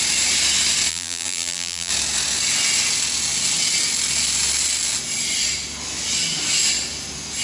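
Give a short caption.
Robotic wire-fed arc welding.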